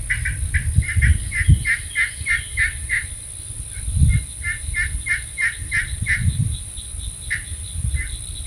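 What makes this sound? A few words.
turkey call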